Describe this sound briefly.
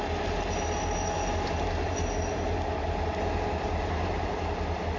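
Pair of HŽ Cargo series 2062 diesel-electric locomotives running on a freight train, their engines giving a loud, steady low drone.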